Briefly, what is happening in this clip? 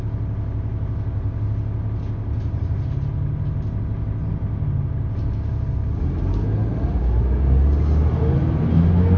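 Cummins ISL diesel engine of a New Flyer D40LF transit bus idling steadily, heard from inside the cabin.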